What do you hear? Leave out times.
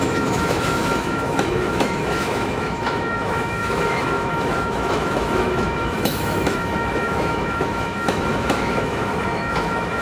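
Freight train of railcars rolling past: a steady rumble and clatter of steel wheels on the rails, with a faint steady high ring underneath.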